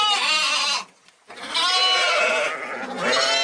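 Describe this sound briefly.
A young sheep, a lamb or hogget, bleating loudly several times in a row, with short breaks between the calls.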